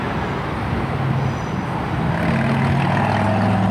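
Passenger train pulling out of the station, its low hum building from about a second in and growing louder near the end.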